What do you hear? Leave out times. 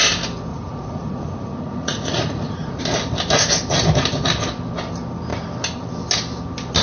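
Fillet knife tapping and clicking against a cutting board while trimming fish fillets: a few sharp, separate clicks.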